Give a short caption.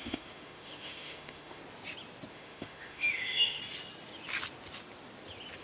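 Soft crackling and rustling of dry, shredded rotted wood fibres being picked through by hand.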